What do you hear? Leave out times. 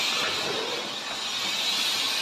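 Miele S800 canister vacuum cleaner running while its floor head is pushed back and forth over a rug.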